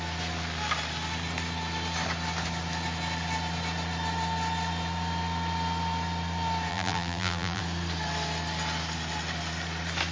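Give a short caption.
Bobcat compact track loader's diesel engine running steadily, with a whine that wavers in pitch.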